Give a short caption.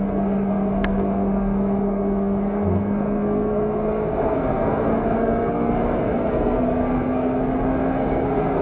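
Car engine heard from inside the cabin while driving at speed on a track, under steady road and wind noise.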